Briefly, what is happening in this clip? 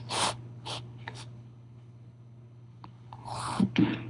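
Close handling noise of the camera being set in place.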